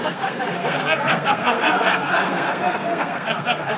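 Audience laughing at a comedy show, a crowd of many voices laughing at once.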